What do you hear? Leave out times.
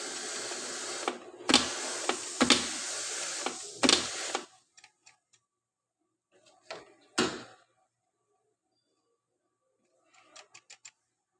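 Metal parts clinking and knocking as gears and a shaft are seated by hand in an aluminium CVT transmission case.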